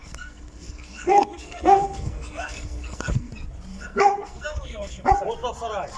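A dog barking, about four short barks spaced out through the moment, the loudest pair close together early on.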